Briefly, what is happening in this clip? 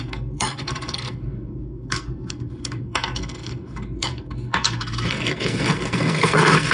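Loose mixed coins (quarters, dimes, nickels and pennies) clinking as they are shaken and poured out of a clear plastic bottle onto a mat.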